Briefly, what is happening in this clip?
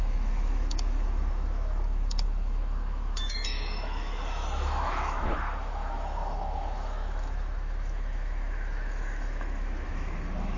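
Street traffic: cars passing one after another, each swelling and fading, over a steady low rumble.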